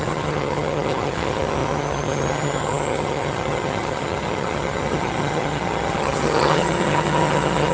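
John Deere S660 STS combine's diesel engine catching just after a start and running steadily, with a high whine that rises slowly in pitch; about six and a half seconds in, the engine note steps up to a stronger, steadier hum.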